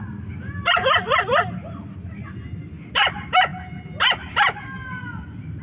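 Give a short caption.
A husky barking in short, high yips, mostly in quick runs of two to five, with a few longer drawn-out calls between them. A steady low hum runs underneath.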